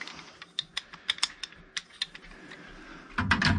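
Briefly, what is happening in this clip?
Hand tools being handled at a gas furnace.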